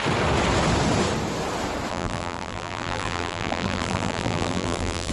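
Sea surf breaking and washing up over a pebble beach, swelling twice as waves come in, about half a second in and again around three and a half seconds in.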